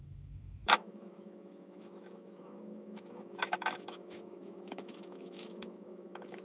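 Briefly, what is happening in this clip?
Scattered sharp clicks and taps of planner pages and sticker sheets being handled on a desk, irregular and about a dozen in all.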